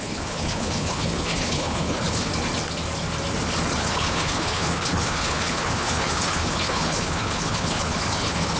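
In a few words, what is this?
running water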